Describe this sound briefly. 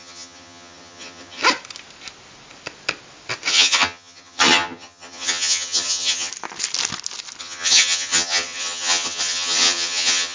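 Scattered clicks and knocks as a plastic CD case is handled.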